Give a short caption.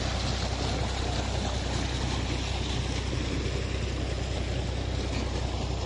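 A tubewell pump's engine running steadily with a constant low hum, while water gushes from the discharge pipe and splashes into a brick-lined channel.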